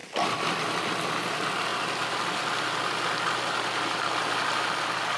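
Food processor lid clicking into place, then the motor starting about half a second in and running steadily as it purees a thin apple and maple syrup sauce.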